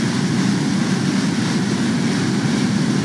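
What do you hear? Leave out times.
Steady, loud rush of whitewater rapids.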